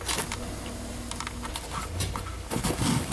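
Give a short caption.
Handling noise on the camera's microphone.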